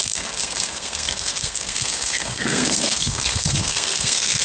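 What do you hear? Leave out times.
Terrier puppy grunting and growling as it tugs and chews on a garden hose.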